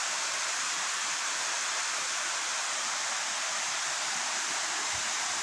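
Water running over a waterfall that has almost dried up: a steady rushing hiss.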